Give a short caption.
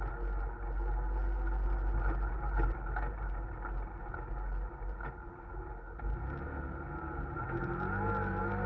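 CFMOTO ZForce 800EX side-by-side's V-twin engine running under way, a steady drone over a deep low rumble.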